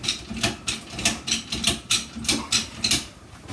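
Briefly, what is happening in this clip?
Hand-pumped bottle jack on a shop press being worked by its handle.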